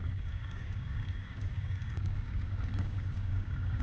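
Wind buffeting the microphone in a steady low rumble as a downhill mountain bike rolls over loose gravel and stone, with scattered small clicks and rattles from the tyres and bike.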